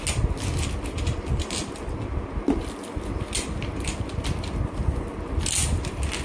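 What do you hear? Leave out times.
Handling noise of a coiled metal-braided pressure-washer hose being untied and uncoiled.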